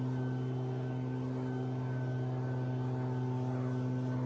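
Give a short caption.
Echo two-stroke backpack leaf blower running steadily at constant high throttle, blowing dry leaves across grass.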